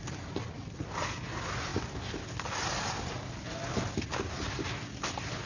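Hands crumbling dry sand-cement chunks and letting the grit fall back into a clay bowl: gritty crunching with many small clicks and repeated bursts of sifting hiss, heaviest about a second or two in.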